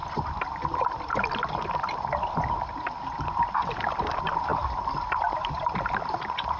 Ventė Cape, Lithuania, underwater
Hydrophone recording from the pier